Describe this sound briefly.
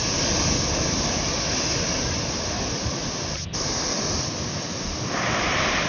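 Ocean surf surging and breaking in a rocky sea chasm, a continuous rush of churning water.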